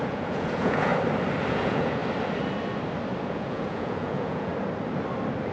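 Pacific Ocean surf on a sandy beach: a steady wash of waves that swells as a wave breaks about a second in.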